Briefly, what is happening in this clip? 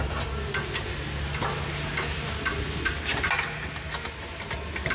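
Scattered light metal clicks and knocks from a CV drive axle and a long pry bar being worked into place under the car.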